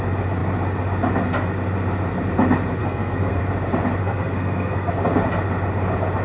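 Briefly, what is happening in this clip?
JR Kyushu YC1 hybrid diesel railcar running along the track.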